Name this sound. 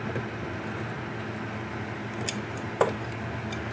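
hand tools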